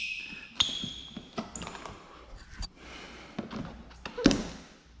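A squeegee and fingers working wet paint protection film on a car's bumper and headlight: a few short, high squeaks, the first and loudest right at the start, among light taps and handling noises, with a single thump about four and a half seconds in.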